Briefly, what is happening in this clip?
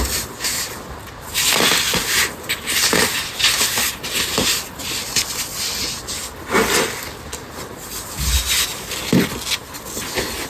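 Hands breaking and crushing dried, dyed baking soda blocks: crisp cracks as pieces snap apart, between stretches of gritty crumbling as the chunks are squeezed to powder between the fingers.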